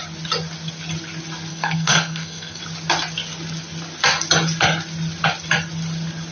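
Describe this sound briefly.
Chopped onions sizzling in oil in a non-stick wok, with a steady low hum underneath.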